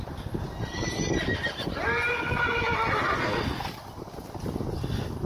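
A horse whinnying once, starting about half a second in: a high opening note that drops to a lower, wavering neigh ending about three and a half seconds in. Beneath it are the muffled hoofbeats of a horse trotting on sand footing.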